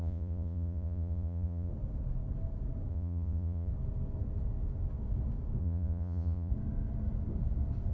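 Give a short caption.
Running sound heard inside a JR West 381 series limited express electric train: a steady low rumble of wheels on rail, with a faint whine that slowly rises in pitch.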